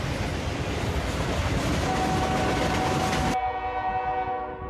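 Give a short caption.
Freight train rolling past close by.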